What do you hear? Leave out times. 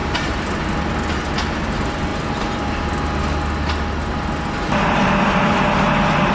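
Diesel-hauled passenger train rolling past along the platform, with a steady low engine throb and the wheels clicking over the rail joints.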